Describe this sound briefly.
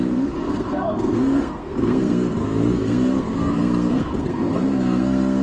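Dirt bike engine being ridden hard, heard close up from a camera on the bike.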